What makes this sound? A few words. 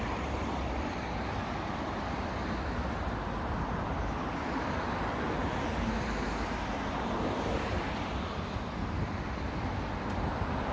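road traffic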